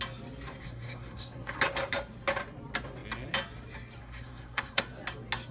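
Metal utensils clinking and scraping against a skillet on a tableside gas burner while butter is worked in the pan: a string of sharp, irregular clinks.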